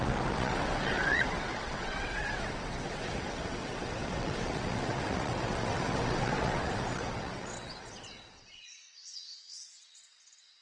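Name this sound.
surf and birds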